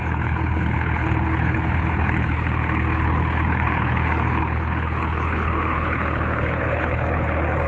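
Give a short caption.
Farm tractors' diesel engines running steadily while dragging levelling blades through loose sandy soil.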